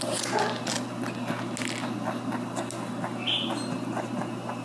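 Rabbit eating a cracker: a few sharp, crisp crunches in the first couple of seconds, then faint quick chewing at about four bites a second.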